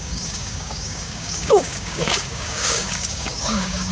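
Macaque giving one short, loud squeal that falls in pitch, about a third of the way in, followed by a few fainter short calls. A faint high chirp repeats in the background.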